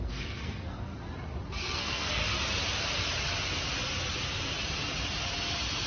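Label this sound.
hiss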